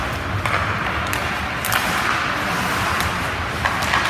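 Ice hockey play: a steady hiss of skates and rink noise with scattered sharp clacks of sticks on the puck and ice, about half a dozen over a few seconds.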